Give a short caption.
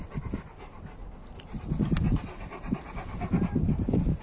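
Large black-masked Karabash-type shepherd dog panting hard and close up, in uneven pulses of breath.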